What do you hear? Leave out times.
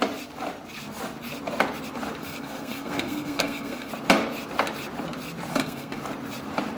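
Sewer inspection camera's push cable being fed by hand into a drain line.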